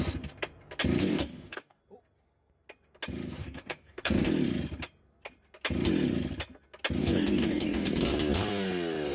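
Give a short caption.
Efco 199 100cc two-stroke chainsaw being started: a few short bursts with gaps.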